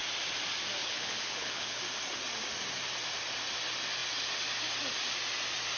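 Steady rushing hiss of a waterfall pouring into a pool.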